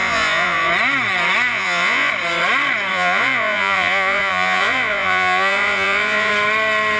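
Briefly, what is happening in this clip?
Race boat's outboard engine at racing speed, heard from on board.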